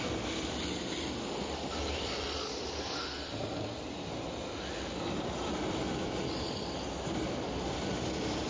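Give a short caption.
Electric RC drift cars running around a smooth indoor track, their motors and tyres making a steady hiss and whine over the constant hubbub of an exhibition-hall crowd.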